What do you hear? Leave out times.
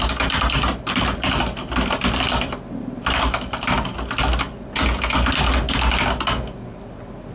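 Typing on a computer keyboard.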